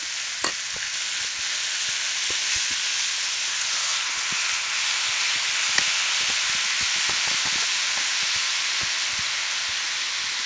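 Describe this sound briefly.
Bacon-wrapped venison steaks frying in a skillet: a loud, steady sizzle with scattered pops of spitting fat.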